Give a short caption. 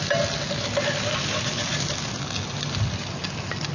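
Bột chiên (rice-flour cake with egg) sizzling in hot lard in a non-stick frying pan, with a spatula scraping and clicking against the pan as it is worked.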